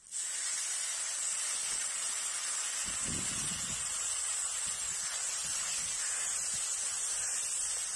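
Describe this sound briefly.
Spiced masala sizzling loudly and steadily in a hot iron kadhai.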